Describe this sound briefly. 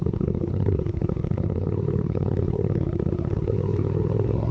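Hyosung GT250R's 250 cc V-twin through a Musarri slip-on exhaust.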